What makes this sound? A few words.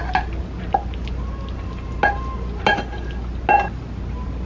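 frying pan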